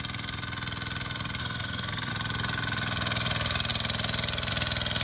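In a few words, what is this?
walking tractor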